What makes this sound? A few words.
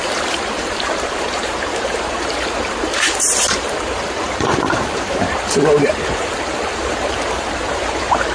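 gold pan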